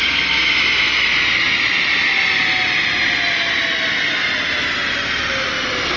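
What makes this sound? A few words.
car engine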